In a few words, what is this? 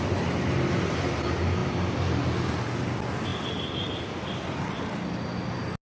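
traffic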